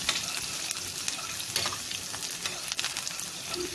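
Sliced onions sizzling in hot ghee in a frying pan, a steady hiss with frequent sharp crackles, as they fry toward golden brown for a tarka.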